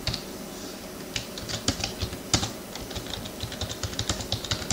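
Typing on a computer keyboard: a quick, uneven run of keystroke clicks, mostly from about a second in.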